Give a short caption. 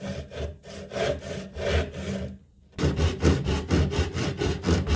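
Fine-toothed hand saw cutting a small strip of wood, a wedge blank, in quick back-and-forth strokes.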